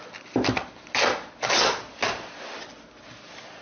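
Leatherman Raptor rescue shears with a finely serrated lower blade slicing through denim, pushed along the trouser leg without cutting strokes. There are several short, scratchy tearing sounds in the first two seconds or so, then it goes quiet.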